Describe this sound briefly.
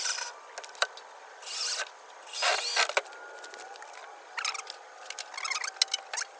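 Cordless drill driving screws into a wooden frame in several short bursts, with scraping and handling sounds between them as a metal plumbing strap is fastened around a plastic drum.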